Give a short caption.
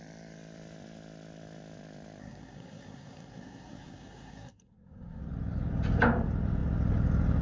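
An engine running fast and loud.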